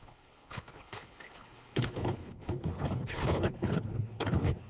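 Video cassette recorder mechanism clicking and clunking over tape hiss as a cassette starts to play. The clunks grow busier and louder from about two seconds in.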